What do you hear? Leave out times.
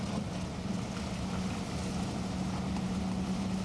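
Steady drone of a car's engine and road noise heard from inside the cabin while driving.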